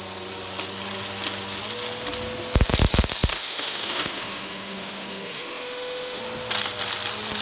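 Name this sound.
vacuum cleaner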